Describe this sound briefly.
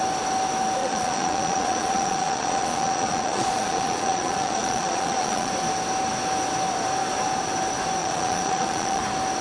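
CNC machine cutting a metal RC helicopter rotor hub under flood coolant. It makes a steady whine at one unchanging pitch over the hiss and splash of coolant spray.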